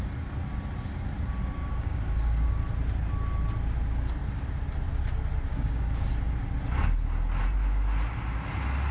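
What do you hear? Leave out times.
1990 Blue Bird school bus engine running with a steady low rumble.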